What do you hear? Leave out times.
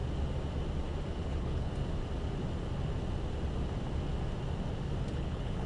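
Steady flight-deck noise inside an Airbus A320 cockpit on approach: a continuous rush of airflow and engine drone with a steady high whine running through it.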